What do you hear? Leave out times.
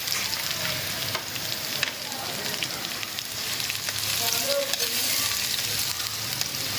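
Green onions and julienned carrots sizzling steadily in hot ghee in a metal pan, with a metal spoon stirring and scraping, giving scattered light clicks against the pan.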